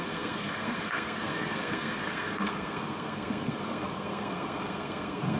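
A draw on an e-cigarette: for about two and a half seconds a faint, thin, high wavering whistle of air pulled through the atomizer, with one short click about half a second in. After that only a low, steady hiss.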